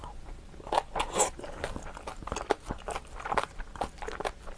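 Close-miked chewing of a mouthful of kimchi stew and kimchi: irregular wet mouth clicks and smacks, several a second.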